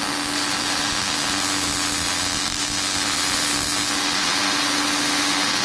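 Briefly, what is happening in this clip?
Welding arc crackling steadily as a bead is laid.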